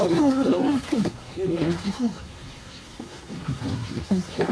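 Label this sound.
human voice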